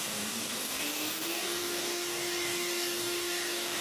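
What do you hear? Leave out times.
Spindle of a CNC wood router spinning up.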